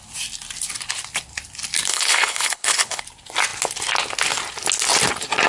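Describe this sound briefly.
Glossy slime being squeezed and pulled out of a plastic zippered pouch: crinkling plastic mixed with sticky crackling and popping of the slime.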